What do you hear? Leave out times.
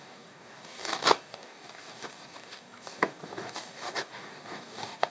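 Newfoundland dog chewing and tearing a cardboard box: irregular crunching, crackling and ripping of the cardboard.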